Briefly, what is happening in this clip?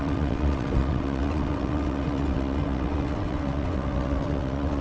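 Volvo B7TL double-decker bus's six-cylinder diesel engine pulling at a steady cruise, heard inside the upper deck with a constant road and body rumble. The engine's drone sinks slowly in pitch.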